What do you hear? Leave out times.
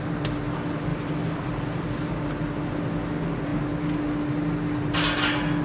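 Steady mechanical hum from running machinery.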